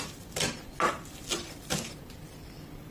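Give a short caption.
Kitchen knife chopping fresh parsley on a plastic cutting board.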